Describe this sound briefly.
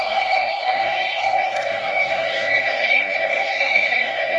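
Mount Washington Cog Railway steam locomotive's whistle blowing one long blast, a chord of several tones.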